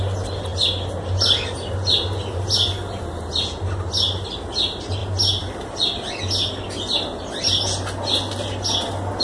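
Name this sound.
bird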